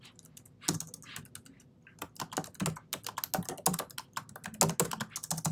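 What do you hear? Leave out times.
Computer keyboard typing.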